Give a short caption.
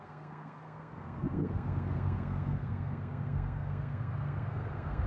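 Outdoor traffic noise.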